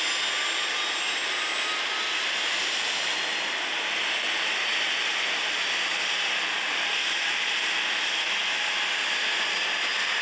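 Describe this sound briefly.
Turbofan engines of a twin rear-engined business jet whining on the ground.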